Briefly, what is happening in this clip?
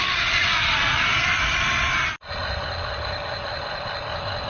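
Toy RC excavator working in sand: its small motors and gears run with plastic rattling and scraping.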